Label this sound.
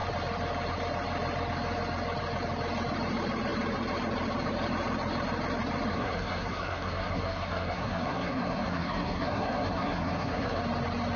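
truck engine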